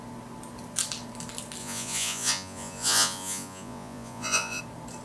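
A thin, crisp tuile fortune cookie being broken open by hand: several faint brittle cracks and crackles, about a second apart.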